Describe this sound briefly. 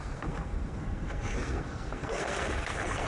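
Wind on the microphone and water lapping around a small boat.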